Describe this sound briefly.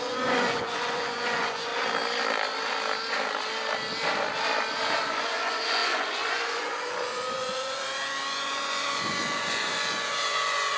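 Align T-Rex 700 radio-controlled helicopter in flight: the whine of its rotors and drive, a stack of tones that keeps sliding up and down in pitch as it manoeuvres and passes.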